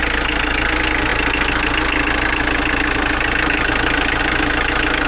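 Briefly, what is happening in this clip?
Mitsubishi 4D56 four-cylinder diesel engine idling steadily with a diesel knock, running again after the fuel filter was changed and the air bled from the fuel system.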